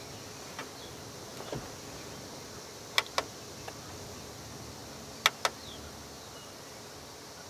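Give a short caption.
Plastic clicks of buttons being pressed on an aftermarket car stereo's faceplate.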